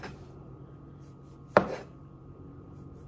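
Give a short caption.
Chef's knife cutting through a log of soft dough and knocking on the countertop.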